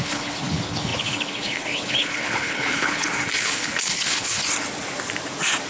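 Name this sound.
footsteps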